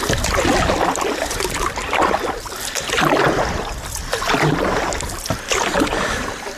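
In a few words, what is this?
rowing oars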